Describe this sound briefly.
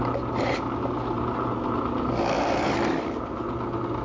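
Floor-standing Grizzly drill press running with a steady motor hum while a twist drill bit is fed through a wooden board.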